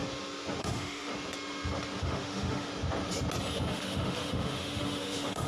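Hand hammers striking red-hot drive-shaft steel held in tongs on an anvil during forging: a handful of separate, irregularly spaced blows.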